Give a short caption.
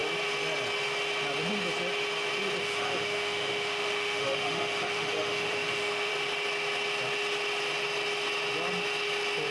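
Epple FM50 milling machine running steadily, a constant whine over a hum from its motor and spindle, with scattered light ticks and scrapes.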